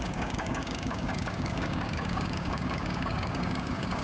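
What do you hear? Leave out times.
Antique farm tractor engines running as a line of vintage tractors drives past, one after another, including a two-cylinder John Deere.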